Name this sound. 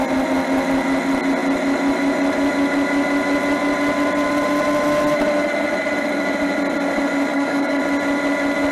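motorcycle engine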